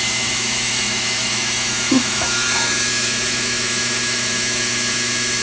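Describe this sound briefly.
A small handheld battery gadget running with a steady electric hum made of several constant tones.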